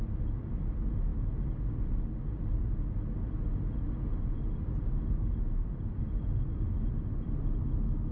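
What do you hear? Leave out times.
In-cabin sound of a Dacia Sandero Stepway with the 1.5 dCi four-cylinder turbodiesel, driving at a steady speed: an even engine drone mixed with road and tyre noise.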